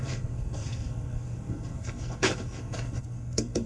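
Steel tape measure being worked against a pipe for a measurement: one sharp click about two and a half seconds in and a quick run of light clicks near the end.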